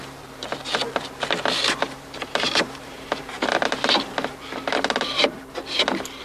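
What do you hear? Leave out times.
Wooden slats of a canoe frame clicking and knocking irregularly as hands handle and press them into place, over a faint steady low hum.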